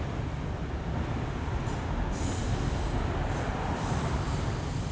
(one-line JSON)
{"title": "Eifelwall, Köln - multiple sonic traffic pattern", "date": "2013-04-25 20:05:00", "description": "the sonic pattern of traffic at this place is quite interesting: trains of all kind on different levels, cars, bikes, pedestrians. the architecture shapes the sound in a very dynamic way. traffic noise appears and fades quickly, quiet moments in between.\n(SD702, Audio Technica BP4025)", "latitude": "50.92", "longitude": "6.94", "altitude": "54", "timezone": "Europe/Berlin"}